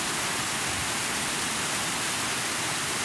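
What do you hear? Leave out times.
Water spray falling onto a pond's surface, making a steady, even rushing splash.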